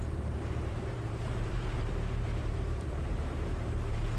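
A motor boat's engine running steadily with a low hum, with wind buffeting the microphone and sea noise over it.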